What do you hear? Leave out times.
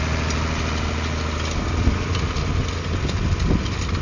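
Fendt Farmer 312 tractor's diesel engine running steadily while pulling a disc harrow.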